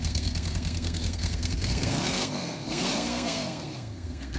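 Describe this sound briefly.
Late-1970s Honda Gold Wing GL1000 flat-four motorcycle engine in a homemade dune buggy, running loud and being revved in several blips that rise and fall in pitch.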